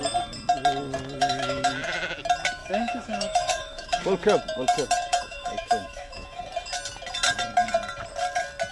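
Livestock bells clanking over and over as a flock moves, with a few sheep bleating.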